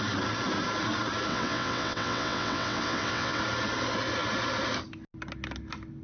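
Battery-powered portable blender bottle running steadily as it blends a thick avocado milkshake, then switching off abruptly about five seconds in. After it stops come a run of light plastic clicks and taps as the lid is taken off the cup.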